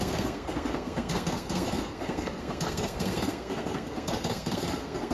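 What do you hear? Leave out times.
R211A subway train pulling away.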